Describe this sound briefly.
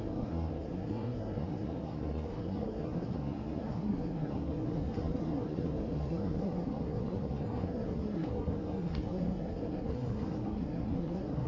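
Toronto streetcar running between stops, heard from inside the car: a steady rumble of wheels on rail with a steady motor hum.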